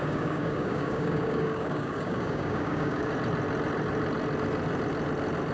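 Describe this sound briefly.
John Deere 7930 tractor's six-cylinder diesel (6068) engine idling steadily.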